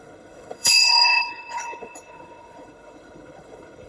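A single bright metallic ding, like a small bell, struck about a second in and ringing out over a second or two, with a fainter tap just after.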